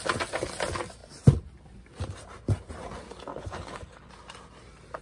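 Paper tickets rattling and sliding about inside a cardboard box being shaken, then one sharp thud about one and a half seconds in as the box is set down. Softer rustling and a few light knocks follow as a hand rummages among the tickets.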